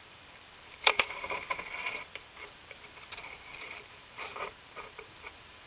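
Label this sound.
clicks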